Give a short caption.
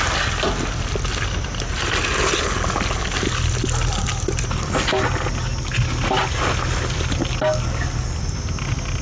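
Hands mixing a large batch of oily, chilli-coated cut mango pickle in a big metal vessel: a steady wet squelching and sloshing, with scattered short sharp knocks.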